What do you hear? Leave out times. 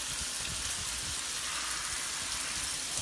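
Running water, a steady hiss that splashes into a bathtub while a small dog is washed.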